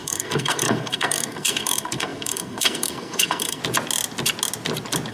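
Ratchet and socket extension being worked to back out a spark plug that has just been cracked loose, giving irregular sharp metallic clicks, several a second.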